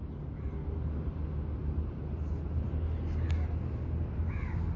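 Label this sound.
vehicle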